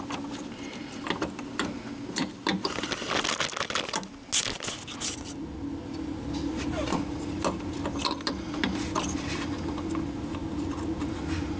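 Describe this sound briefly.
Small plastic clicks and clatter of fuel-line retaining clips and fuel hoses being handled and pushed into place on a fuel pump module.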